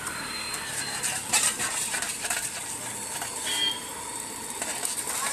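Steel spatula clinking and scraping against a steel wok as an egg is stirred in hot oil, with a steady sizzle. A vehicle horn sounds briefly about four seconds in over a low traffic hum.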